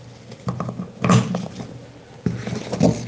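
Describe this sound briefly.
Kayak seat straps being clipped to the deck attachment points and cinched tight.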